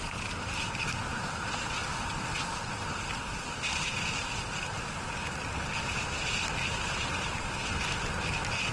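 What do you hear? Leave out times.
Rushing noise of skiing downhill through snow: skis hissing over the snow and wind buffeting the action camera's microphone.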